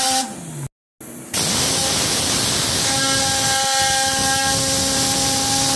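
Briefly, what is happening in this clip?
Tornador air cleaning gun blasting compressed air and spraying cleaner into carpeted floor mats: a loud, steady hiss with a steady hum underneath.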